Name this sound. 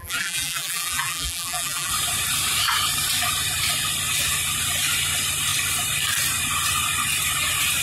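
tyres on gravel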